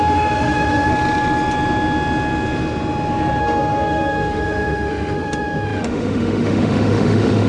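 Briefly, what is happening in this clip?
Four Pratt & Whitney R-1830 radial engines of a B-24 Liberator, heard from inside the fuselage as the bomber moves on the ground.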